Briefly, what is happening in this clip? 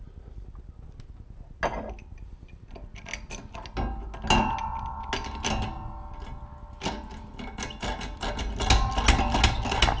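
Shop press being worked to force a square-drive chuck-key tip into a steel tube: a press fit.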